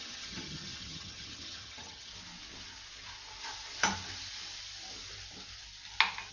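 Béchamel sauce of butter, starch and milk sizzling steadily in a frying pan on a gas flame as milk is poured in a little at a time and stirred with a wooden spoon. Two sharp knocks stand out, about three and a half and five and a half seconds in.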